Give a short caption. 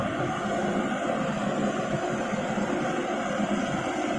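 Hitachi EX200 hydraulic excavator's diesel engine running steadily, working the hydraulics to hold and carry a large boulder in its bucket.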